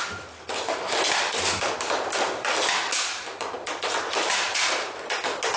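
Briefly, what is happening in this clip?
Hockey sticks shooting pucks off a plastic shooting pad, with pucks hitting the goal.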